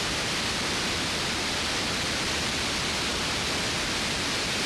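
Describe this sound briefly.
Slipstream wind rushing steadily over a wing-mounted camera's microphone in flight: a loud, even hiss that does not change.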